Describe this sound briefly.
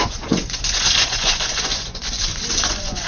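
Clear plastic wrapping on a trading card pack crinkling as hands work it open, after a few light taps of cards on the table.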